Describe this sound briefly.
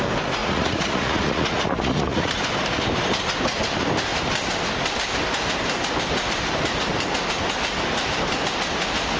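New York City Subway R46 train pulling out of an elevated station, its cars rolling past close by with a steady running noise of wheels on rail.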